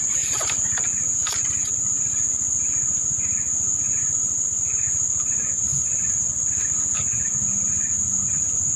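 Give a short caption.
Forest insects calling in chorus.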